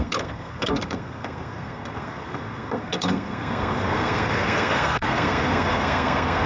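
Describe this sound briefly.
Clicks and knocks of a Porsche 911's front trunk lid being handled and lifted open.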